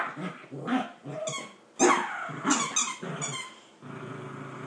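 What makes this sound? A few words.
dog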